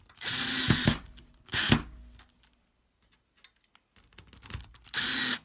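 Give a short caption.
Cordless drill driving No. 8 screws through an aluminium frame bar into pre-drilled holes.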